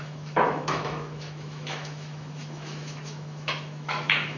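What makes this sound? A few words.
knocks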